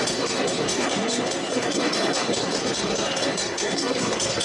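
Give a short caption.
Steam locomotive whistle.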